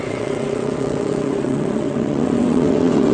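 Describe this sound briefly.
A road vehicle passes close by over a steady background of traffic noise.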